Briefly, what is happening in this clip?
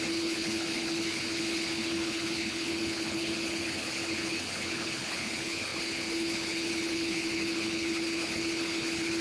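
Several Samsung POWERbot R9350 robot vacuums running together on carpet: a steady whir of suction motors with a strong, even hum and a hiss.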